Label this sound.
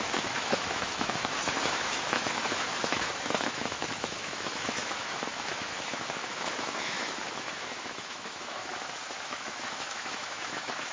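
rain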